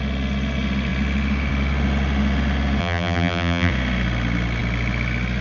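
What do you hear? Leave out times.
Iseki four-wheel-drive compact tractor's diesel engine running as it drives around, with its engine note shifting up and down a few times.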